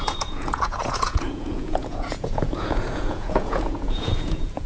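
Hard plastic clicking, scraping and rattling as the propeller holder is unclipped and worked off a folded DJI Mini 2 drone by hand, with a sharper click near the end.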